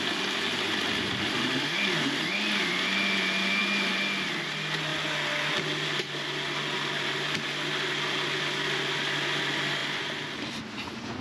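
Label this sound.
blender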